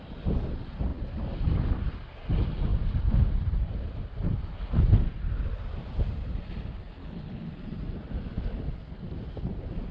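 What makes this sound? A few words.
wind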